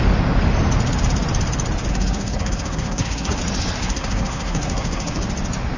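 Bicycle freewheel ticking rapidly and evenly as the bike coasts without pedalling, starting about half a second in and stopping near the end, over a low rumble.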